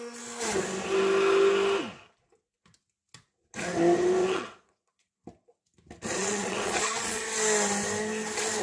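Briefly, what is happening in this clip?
Handheld immersion blender running in a plastic beaker, puréeing strawberries.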